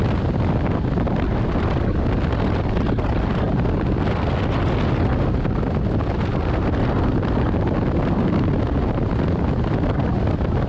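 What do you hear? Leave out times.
Heavy wind noise on the microphone from riding a Can-Am Ryker Rally three-wheeler at road speed, with the machine's engine and tyre noise underneath.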